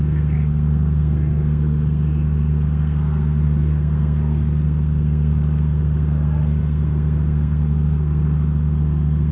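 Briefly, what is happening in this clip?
Steady low machine hum that does not change, with faint distant voices over it.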